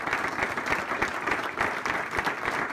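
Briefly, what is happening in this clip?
A small audience applauding, a dense and steady patter of many hands clapping.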